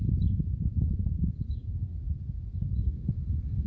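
Distant thunder rumbling, swelling in the first second and rolling on with crackles, with a few faint bird chirps.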